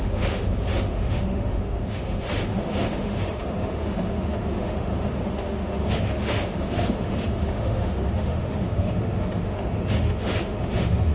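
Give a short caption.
Car driving on snow-covered roads, heard from inside the cabin: a steady low rumble of engine and tyres on packed snow and slush.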